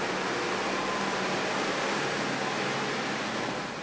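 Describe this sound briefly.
A vehicle running close by in a narrow stone street: a steady, loud rushing hiss with a low engine hum beneath.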